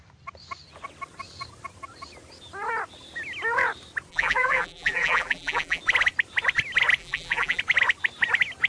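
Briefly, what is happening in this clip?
Common quail calling over and over: many short, sharp calls in quick runs, closely packed and overlapping.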